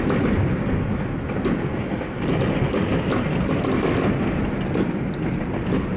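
Many distant fireworks and firecrackers going off across a city at once: a constant crackling rattle of overlapping pops and bangs, with a few louder ones in the middle.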